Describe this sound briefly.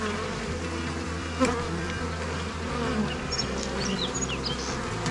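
Honeybees buzzing steadily over a hive opened for a frame inspection.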